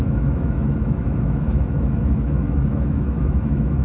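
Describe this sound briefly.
Steady airliner cabin noise in flight: the low, even rumble of jet engines and rushing air, with faint steady tones above it.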